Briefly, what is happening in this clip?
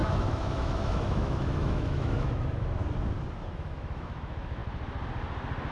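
Motor scooter riding in town traffic: steady engine and road noise.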